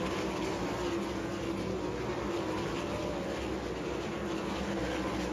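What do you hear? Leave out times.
Several winged dirt-track sprint car engines running together around the oval, a steady, loud layered engine drone with no break.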